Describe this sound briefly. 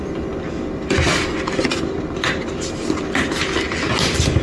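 Fingers handling the GoPro Hero 10's retail box and picking at its sealed tab: about ten sharp, separate clicks and light scrapes of nails on the box, scattered irregularly, over a faint steady hum.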